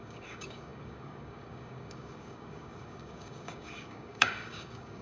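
Knife slicing beef on a cutting board, faint, with one sharp knock of kitchenware about three-quarters of the way through.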